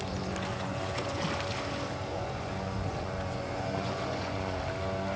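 A steady engine hum that holds an even pitch throughout, like a motorboat engine running.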